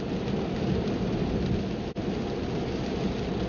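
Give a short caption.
Steady cabin noise inside a Tesla driving in the rain: tyres hissing on the wet road, with rain on the glass roof and windscreen.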